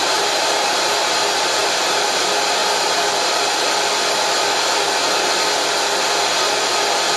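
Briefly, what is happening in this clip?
Countertop blender blending cashews and water into cashew cream.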